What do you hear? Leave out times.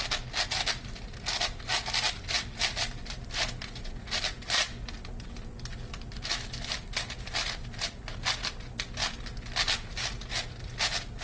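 ShengShou 8x8x8 puzzle cube being turned fast during a speedsolve.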